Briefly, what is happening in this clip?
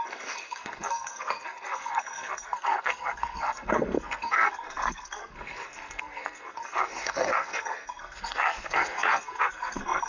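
Kangal shepherd dog making dog noises as it lunges at and tussles with a person, over scuffling and many short knocks of handling.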